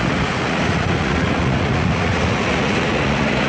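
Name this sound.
truck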